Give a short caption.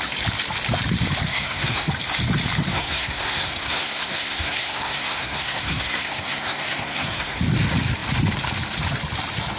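Small garden fountain jet splashing and trickling steadily over a mound of ice crystals in a frozen pond. Low rumbles come and go several times.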